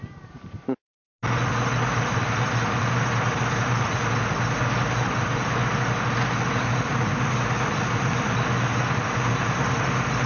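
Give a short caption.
Ducks and geese calling over a steady hiss.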